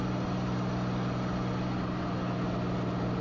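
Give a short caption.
Pontiac Fiero's swapped-in supercharged 3800 V6 running at a steady engine speed while the car is driven, with road rumble underneath.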